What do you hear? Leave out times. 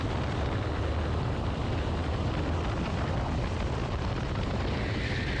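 Rental kart running at race speed, its engine nearly buried under a loud, steady rush of wind buffeting the microphone, with a few brief higher swells in the engine note.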